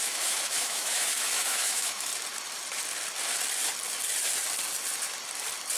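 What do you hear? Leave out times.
Clear plastic bag crinkling and rustling on and off as it is handled.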